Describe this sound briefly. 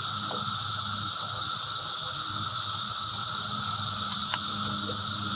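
Steady high hiss with a few faint clicks as the propeller of a model airplane glow engine is flipped by hand; the engine does not catch.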